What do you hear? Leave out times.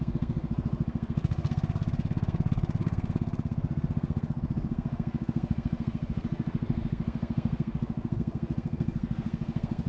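Small boat engine running steadily.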